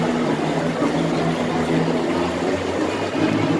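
Waterpark crowd ambience at a wave pool: a steady wash of water noise with many indistinct voices.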